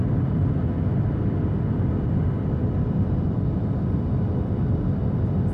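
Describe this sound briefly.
Steady cabin noise inside a Boeing 737-700 on its landing approach: the drone of its CFM56-7B engines and the rush of air along the fuselage, with a steady hum and a fainter higher tone running through it.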